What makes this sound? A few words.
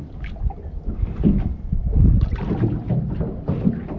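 boat hull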